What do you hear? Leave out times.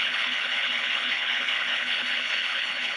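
Diesel locomotive engine sound from an ESU LokSound Select Micro decoder, played through the tiny speaker of an N-scale Kato SD45 model locomotive. It runs steadily while the model rolls along the track, mixed with the small whirr of its motor and wheels.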